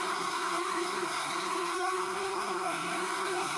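DJI Mavic Mini drone's propellers whining in flight: a steady, loud multi-tone buzz whose pitch wavers only slightly.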